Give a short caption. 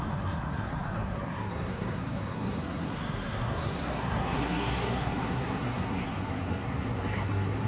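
Spartan fire engine reversing: its backup alarm beeps steadily over the diesel engine running.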